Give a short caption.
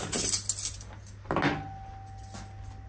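Metal forks jingling and clinking as they are handled and laid on a table.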